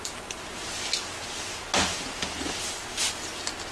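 Handling noises at a stainless-steel kitchen counter: light clicks and taps as seasoning packets and tubes are picked up and opened, with one sharp knock about two seconds in that rings briefly.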